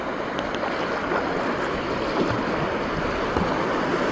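Rushing river water in a small rapid around a kayak, with the paddle splashing at each stroke; the rush gets louder toward the end as the boat runs into rougher water.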